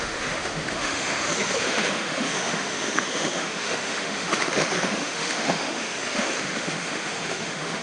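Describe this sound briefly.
Loch water washing against the shore: a steady rushing hiss with faint, irregular small clicks through it.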